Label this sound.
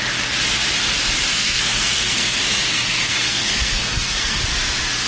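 model train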